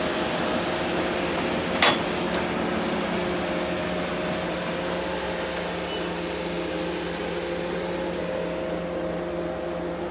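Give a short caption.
PONSSE Ergo forest harvester running steadily, its engine and hydraulics giving a constant hum with several held tones.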